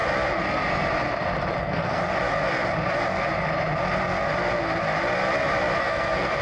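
Dirt-track race car's engine running loud and steady at racing speed, heard from inside the car's cockpit.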